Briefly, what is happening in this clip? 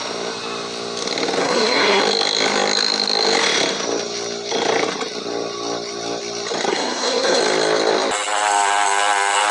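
Bench grinder running, with a red abrasive disc spinning on it. A rusty steel motorcycle brake plate is pressed against the disc, making a rough scrubbing noise that swells and fades over the motor hum.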